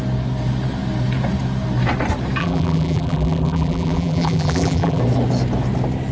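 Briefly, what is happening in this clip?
The diesel engines of a Liebherr R916 crawler excavator and a Komatsu HM300 articulated dump truck running steadily, with the excavator's hydraulics working as it swings and dumps loads.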